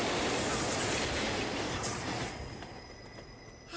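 A subway train passing close by on the tracks: a loud, dense rush of rail noise that fades away from about two and a half seconds in.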